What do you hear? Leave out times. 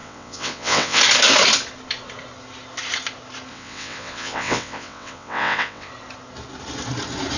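Irregular small clicks, taps and scrapes of hands, a soldering iron and a tiny electrolytic capacitor being handled on a camcorder's circuit board during soldering.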